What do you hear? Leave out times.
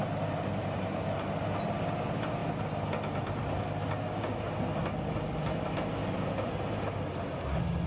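International Harvester TD-40B crawler dozer's diesel engine running steadily under load, with its steel tracks clanking as it pushes gravel and rock.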